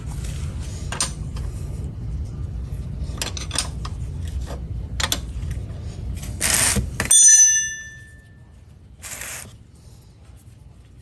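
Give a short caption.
Small metal parts and tools clinking.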